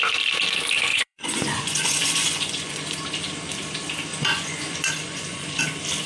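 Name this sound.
frying food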